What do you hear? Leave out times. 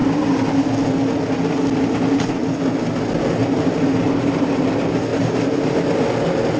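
Gruber electric feed mill running steadily with a loud mechanical drone and rattle as it grinds feed.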